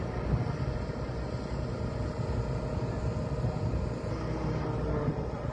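An engine running with a steady drone, its level and pitch holding even throughout.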